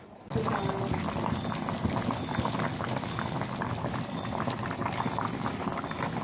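A pot of sea whelk and beef soup boiling hard: dense bubbling and popping that starts about half a second in, with a thin steady high whine alongside.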